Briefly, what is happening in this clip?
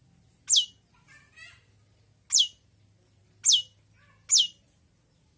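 Long-tailed shrike (cendet) calling.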